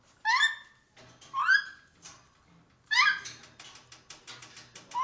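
Young African grey parrot giving four short, rising squawks about one to two seconds apart, the begging calls of a hand-fed chick at feeding time. Faint clicking runs between the third and fourth calls.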